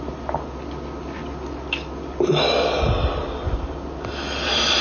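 A man's breath noises close to a phone microphone: a sudden noisy sound about halfway through, then a long rising breath near the end, over faint hiss.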